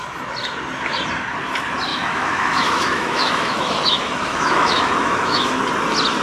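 Street traffic noise that builds and then fades, with a small bird chirping short falling notes about twice a second.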